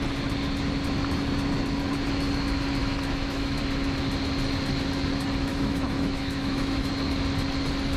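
Triumph Street Triple 675 R's inline three-cylinder engine running at steady revs while riding, with a constant rush of wind noise over the microphone.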